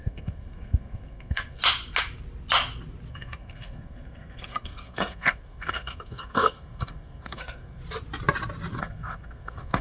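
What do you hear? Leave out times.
Fingertips picking and scratching at the edge of a clear protective plastic film on a small printed plate, with the film crackling as it lifts and peels away.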